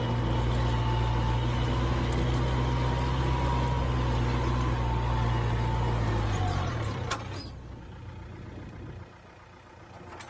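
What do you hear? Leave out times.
Kubota MU4501 tractor's four-cylinder diesel engine running steadily under way, heard from the driver's seat.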